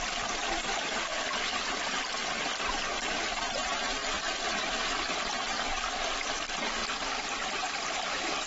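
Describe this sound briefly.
Water trickling steadily and faintly through a small tabletop fountain of stacked plastic pots into a wash basin.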